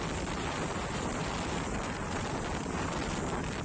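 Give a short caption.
Steady wind rush buffeting the microphone of a motorcycle moving at road speed.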